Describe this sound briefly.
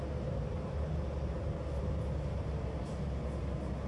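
Cabin sound of a New Flyer Xcelsior XD60 articulated diesel bus under way: a steady low drivetrain rumble.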